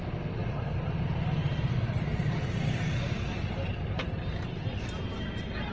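Steady low rumble of a car's engine and road noise heard from inside the cabin, with a single sharp click about four seconds in.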